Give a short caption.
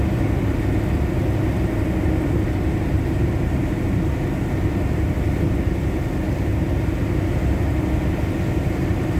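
Steady drone of a boat's engine under way, a constant low rumble with a few steady tones, mixed with the rush of water along the hull.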